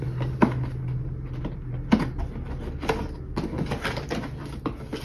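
Scattered light knocks and clicks, about five or six over a few seconds, as an LED PAR light is lifted out of its cardboard carton and handled.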